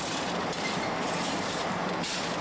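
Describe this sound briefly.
Class 56 diesel locomotive with its 16-cylinder Ruston-Paxman engine running steadily as it moves past, its wheels clattering irregularly over the rails.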